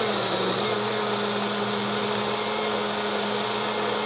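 Single-serve personal blender motor running steadily, blending fruit and almond milk into a smoothie. Its pitch rises slightly and settles about a second in.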